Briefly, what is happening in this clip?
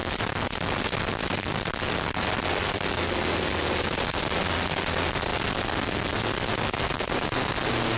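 Onboard sound of a Lambretta racing scooter's two-stroke engine at racing speed. Its pitch climbs through each gear and drops back at the shifts, half buried under loud wind rush on the camera microphone.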